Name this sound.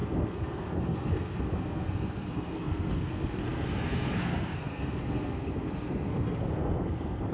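wind noise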